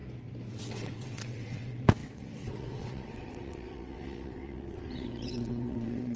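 A steady low machine hum, with one sharp click about two seconds in.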